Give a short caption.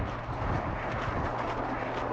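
Footsteps crunching quickly over snow-crusted lake ice, under a heavy rumble of wind on the microphone.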